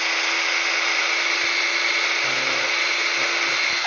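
Power drill running steadily as its bit bores an angled pilot hole through a 2-inch PVC pipe coupling, then stopping abruptly at the very end.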